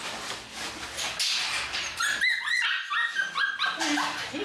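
Husky mix puppy yipping and whining, a quick run of short, high cries about two seconds in.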